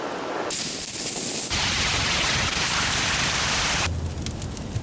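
Beef fillet searing in a hot pan: a loud, dense sizzle that cuts off abruptly about four seconds in. After that comes the quieter sound of a knife slicing through the crusted meat on a wooden board, with faint scattered clicks.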